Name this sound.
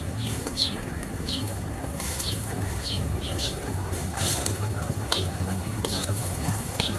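bird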